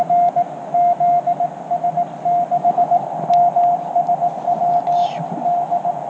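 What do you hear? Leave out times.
Morse code (CW) from a portable ham radio transceiver's speaker: a single steady tone keyed in dots and dashes over a faint hiss of band noise.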